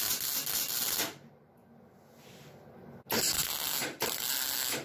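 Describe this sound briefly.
MIG welder laying short stitch welds on the steel tube door frame.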